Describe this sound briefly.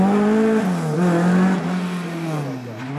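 Ford Escort Mk2 historic rally car's engine revving hard through a corner.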